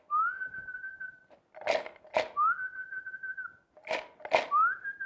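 A man whistling three times. Each time one or two short sharp noises come first, then a note that slides up briefly and holds steady for about a second.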